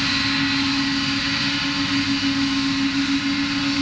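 Boeing 777-200's turbofan engines running at taxi power as the airliner rolls slowly past: a loud, steady drone with a strong low hum and fainter high whining tones above it.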